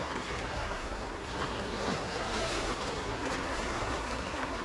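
A brief burst of static-like noise from a glitch transition at the very start, then the steady wash of sea water against shore rocks.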